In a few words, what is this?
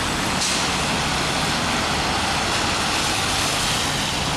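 fire engine siren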